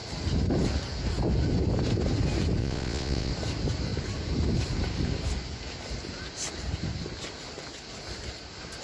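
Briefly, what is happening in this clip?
Wind buffeting the microphone in gusts.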